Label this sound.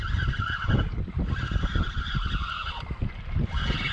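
fishing reel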